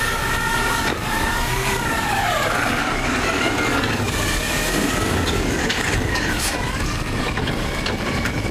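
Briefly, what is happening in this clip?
McNeilus ZR automated side-loader garbage truck on a CNG Peterbilt 320 running while its arm works recycling carts: the engine and hydraulic whine rise and fall in pitch several times as the arm grabs, lifts and lowers carts, with a few short knocks.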